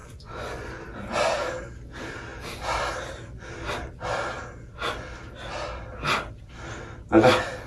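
A man breathing hard through a set of push-ups: short, breathy exhalations come roughly once a second, in time with the reps, and the loudest comes near the end.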